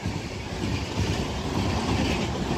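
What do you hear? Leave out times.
A train passing at speed, its wheels clattering rapidly over the rail joints in a loud, dense rattle.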